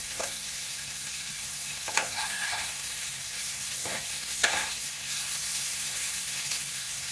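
Julienned capsicum, carrot and onion sizzling steadily in hot oil in a nonstick wok while a steel spatula stirs them. The spatula scrapes the pan a few times, most loudly about two seconds in and again a little past halfway.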